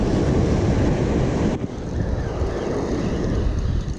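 Wind buffeting the microphone in a steady low rumble, with surf washing behind it.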